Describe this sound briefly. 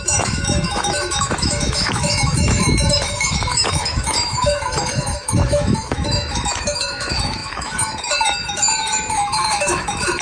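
Several cowbells on grazing cows clanking and ringing irregularly, many overlapping tones.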